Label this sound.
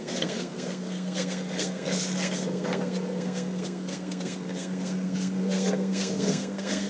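rubbing wood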